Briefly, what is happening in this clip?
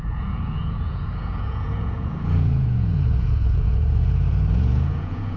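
Mercedes-AMG G63's 4.0-litre twin-turbo V8 working hard under heavy load in low range while pulling against a tow strap.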